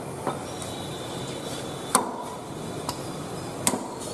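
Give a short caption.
Heavy cleaver chopping softshell turtle pieces on a thick round wooden chopping block: about eight hard, irregularly spaced chops, some with a brief metallic ring.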